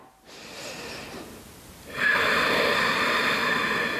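A woman breathing audibly while holding a yoga pose: a faint inhale, then a long, steady exhale starting about two seconds in.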